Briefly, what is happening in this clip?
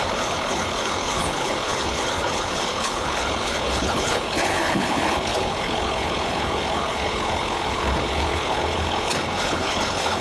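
Vacuum coffee powder packing line running.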